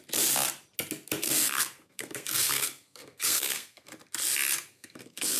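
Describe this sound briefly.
MAX RB-395 rebar tying tool running through short tying cycles.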